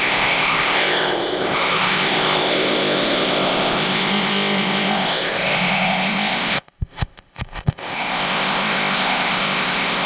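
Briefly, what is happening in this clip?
Stihl MS 193 C small two-stroke carving chainsaw running at high revs and cutting into wood. The engine pitch sags and comes back up again and again as the bar is worked in and out of the cuts. The sound breaks off abruptly for a moment a few times.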